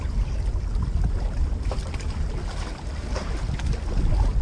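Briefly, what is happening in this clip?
Wind buffeting the microphone of a body-worn action camera, a steady low rumble, with a few faint clicks over it.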